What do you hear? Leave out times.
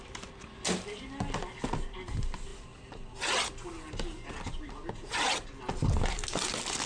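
Clear plastic shrink-wrap being torn and crinkled off a sealed trading-card box, in irregular crackles with a few sharper snaps and light knocks as the box is handled.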